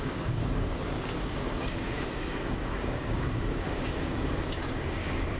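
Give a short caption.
1905 BC Electric electric interurban car running along the track: a steady rolling rumble of wheels and running gear.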